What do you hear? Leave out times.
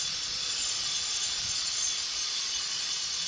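Handheld power tool running steadily on a steel fire escape, a loud high hiss with a faint whine through it.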